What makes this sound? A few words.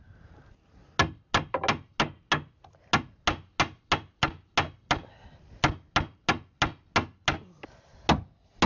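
hammer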